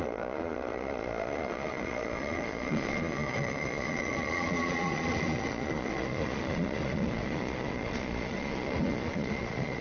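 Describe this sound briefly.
Electric passenger train running past the platform, with a continuous rumble and an occasional clack over the rail joints.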